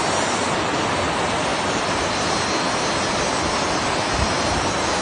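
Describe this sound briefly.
Rushing water of a waterfall, a steady roar with no break.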